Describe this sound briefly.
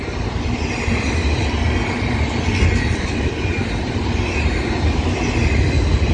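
Double-stack intermodal freight train rolling past: a steady heavy rumble of steel wheels on rail and rattling well cars.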